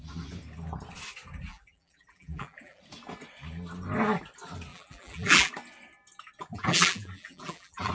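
Two dogs play-fighting, growling at each other, with short sharp outbursts; the two loudest come about a second and a half apart, near five and a half and six and a half seconds in.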